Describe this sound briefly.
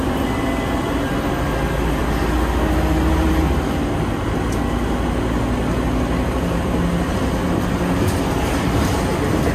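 Scania K230UB bus's five-cylinder diesel engine heard from inside the passenger cabin, pulling the bus up to speed with a deep rumble. Its note climbs steadily.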